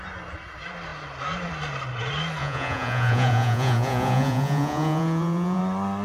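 Opel Kadett rally car's four-cylinder engine under hard throttle as it climbs towards the listener and passes close by, the revs wavering at first, then rising steadily in one gear for about two seconds. The revs drop sharply near the end at a gear change.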